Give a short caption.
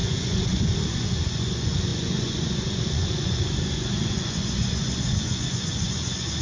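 Steady outdoor background noise: a low rumble with a constant high-pitched drone above it, and no distinct events.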